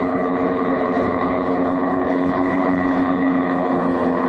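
Engines and propellers of large-scale radio-controlled warbird models, a twin-engined Heinkel He 111 and Junkers Ju 87 Stukas, droning steadily in flight overhead, with several engine tones sounding together.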